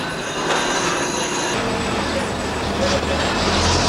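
Street noise with a motor vehicle engine running, its low rumble coming in about halfway through and growing louder toward the end.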